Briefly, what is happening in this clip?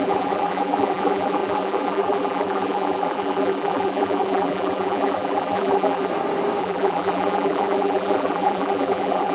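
Waldrich Siegen WSD 1350 heavy-duty CNC lathe running while it turns a large steel roll: a steady machine hum with a constant whine from its drive.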